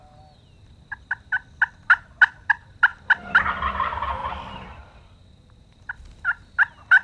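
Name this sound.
turkey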